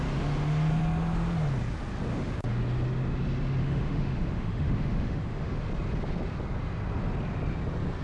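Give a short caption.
Bajaj Dominar 400's single-cylinder engine running under way, with wind rushing over the microphone.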